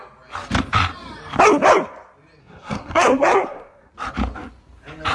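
Half-husky dog barking close up in short bursts, mostly in pairs, several times.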